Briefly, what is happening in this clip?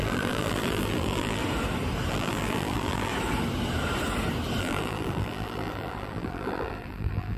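JR 285 series Sunrise Seto sleeper train passing through a station at high speed without stopping.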